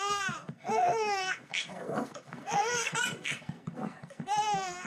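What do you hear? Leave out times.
A baby laughing hysterically in repeated bursts, with dog barks mixed in; the barking is what sets him off laughing.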